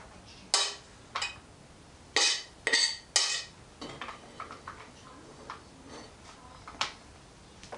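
Metal spoon clinking and scraping against a stainless steel saucepan as cooked food is scooped out into meal-prep containers: irregular sharp clinks, several in quick succession about two and a half to three and a half seconds in.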